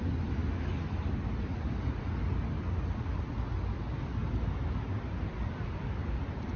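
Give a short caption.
Steady low rumble of outdoor city ambience, mostly distant road traffic, with faint voices in the background.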